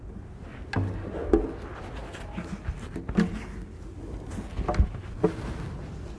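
Knocks, bumps and rubbing as an acoustic guitar is handled: picked up from its stand and its strap slung on, with the strings ringing briefly when bumped, about five times in all.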